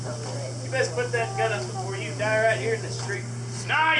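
Indistinct speech starting about a second in, over a steady low hum that runs throughout.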